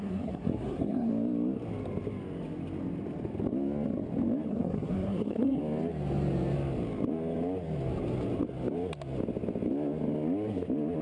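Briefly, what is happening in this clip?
Dirt bike engine heard from on the bike, revving up and down over and over as the rider twists the throttle and shifts along a rough trail.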